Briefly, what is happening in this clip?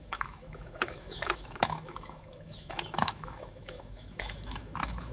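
A dog chewing and crunching food: short, irregular crunchy clicks, sometimes several in quick succession.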